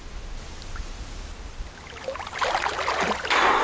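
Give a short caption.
Water sloshing around a swimmer ducking his head under in a still pond.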